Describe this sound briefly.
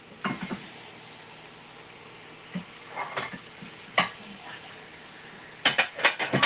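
A metal spoon stirring and scraping in a steel cooking pot, with irregular clinks and knocks against the metal, over a steady sizzle of frying.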